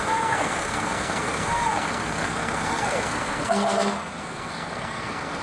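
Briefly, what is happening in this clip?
Fire engine's diesel engine running as it drives slowly past, over crowd chatter.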